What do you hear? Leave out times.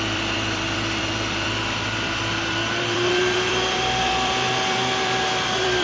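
Steady mechanical drone with a hiss: an Isuzu water tanker truck's engine driving its pump while the roof water cannon sprays a long jet.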